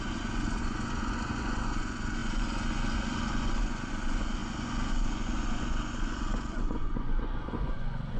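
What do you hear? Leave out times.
Small gasoline engine on an airless paint line striper running steadily.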